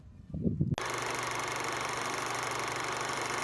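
A sharp click about half a second in, then a steady even hiss with a faint hum: the old-film noise effect that goes with the vintage "The End" end card.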